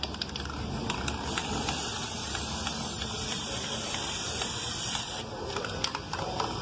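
Aerosol can of Colorgin metallic copper spray paint hissing steadily for about four seconds as paint is sprayed, starting about one and a half seconds in and cutting off abruptly; a few light clicks before and after.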